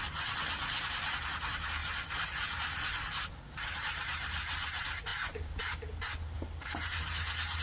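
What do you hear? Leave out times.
A felt-tip marker's broad chisel tip scrubbing across paper while a small area is coloured in. It is faint and comes in long stretches of strokes broken by short pauses, over a faint steady low hum.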